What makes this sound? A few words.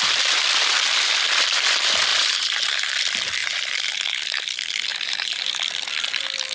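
water hydrant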